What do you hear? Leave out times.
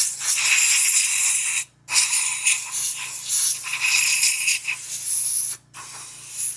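Compressed air hissing from an air compressor's blow gun, blowing tire cleaner off RC truck tires in long blasts.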